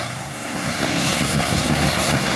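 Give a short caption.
Small firework fountains hissing steadily.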